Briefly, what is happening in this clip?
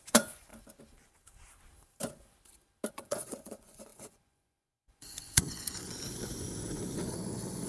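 A hatchet splitting kindling on a wooden stump: a string of sharp chops and cracks of splitting wood, with sticks knocking as they are set into a rocket stove's feed opening.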